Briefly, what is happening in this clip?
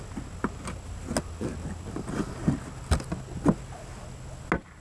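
Irregular taps and knocks on wooden slats as a small screwdriver-like tool is worked into the gaps between the boards.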